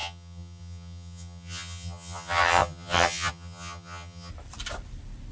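Paper rustling as the pages of a hardcover picture book are handled and turned, in several short scratchy bursts, loudest about halfway through.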